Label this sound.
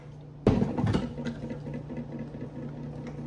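food processor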